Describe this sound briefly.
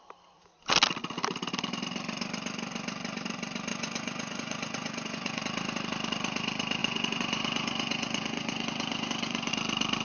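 Weedeater Featherlite 25cc two-stroke engine, fitted with a welded pipe and gutted muffler, running steadily.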